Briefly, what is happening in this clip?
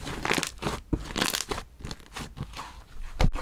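White slime being stretched, folded and pressed flat by hand, giving dense crackling and popping as its air pockets squish.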